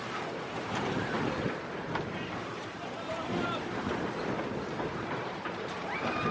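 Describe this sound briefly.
Fairground din around a spinning Scrambler ride: the ride running, with a mix of voices and a couple of short calls from riders or bystanders, and wind buffeting the microphone.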